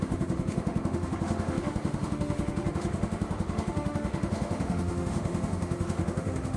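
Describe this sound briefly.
Small fishing boat's engine running steadily while the boat trolls under way.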